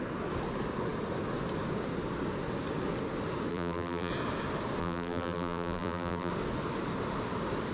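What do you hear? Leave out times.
River water rushing steadily around a wading angler.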